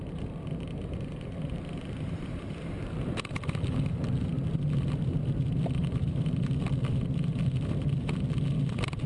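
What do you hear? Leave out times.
Steady rush of wind over a bike-mounted camera's microphone, with tyre and road noise from a road bike riding at speed on wet tarmac.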